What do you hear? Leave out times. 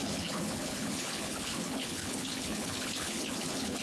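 A steady spray of running water splashing onto small plastic toy figures and a hard wet surface, a continuous hiss peppered with small splashes.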